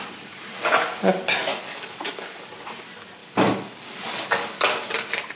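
Short knocks and clatter of hard plastic as a pet carrier and a plastic bowl are handled, with the loudest knock about three and a half seconds in and a few lighter ones after it.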